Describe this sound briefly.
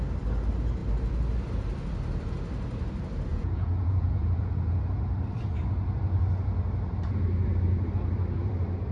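An MTR train running, heard from inside the carriage as a steady rumble.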